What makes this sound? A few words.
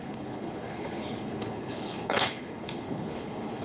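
crayon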